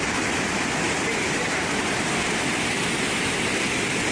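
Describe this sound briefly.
Dunsinane Falls and the rapids below it, running high after heavy rain: a steady, loud rush of falling and tumbling water.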